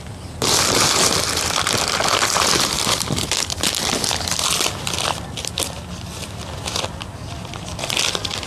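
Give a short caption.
Plastic bag rustling and crinkling as things are taken out of it and unwrapped, in several spells of crackling with short pauses between them.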